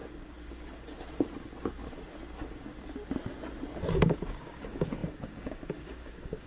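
Small handling noises as a product box is unpacked: scattered light taps and rustles, with a louder bout of handling about four seconds in, over a steady low hum.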